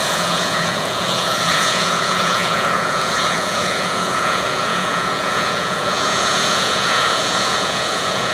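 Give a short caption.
Airbus A320 jet airliner's engines running steadily at low power as it taxis.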